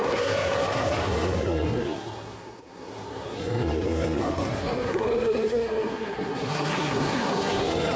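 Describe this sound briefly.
High-revving race-car engine with a strong, steady whine.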